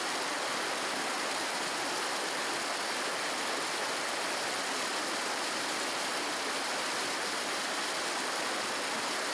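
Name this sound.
stream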